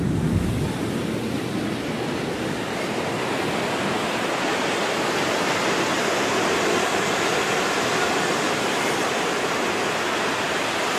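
Ocean surf washing on a beach, a steady hiss that swells slightly toward the middle, with some wind on the microphone.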